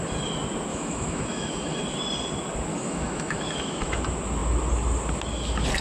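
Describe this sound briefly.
Outdoor riverside ambience.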